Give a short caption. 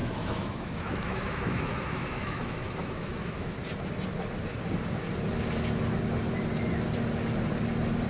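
A motor vehicle driving on a paved road, heard from inside: steady engine and road noise with light rattling.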